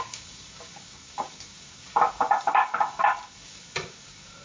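Onion and freshly added grated carrot frying in a pan with a faint sizzle, while a wooden spatula knocks and scrapes against the pan and bowl, with a quick run of loud knocks about halfway through.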